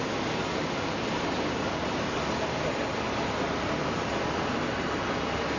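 Airbus A380's four turbofan engines running at taxi power as the airliner taxis: a steady rushing jet noise with a faint whine in it.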